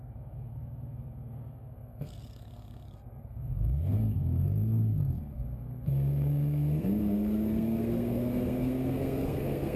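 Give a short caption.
A vehicle's engine revving, its pitch rising and falling several times.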